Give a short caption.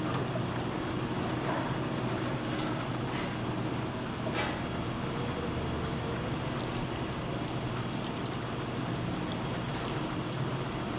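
Automatic bottle-filling machine running: a steady mechanical hum with a thin high whine over it and a few sharp clicks scattered through.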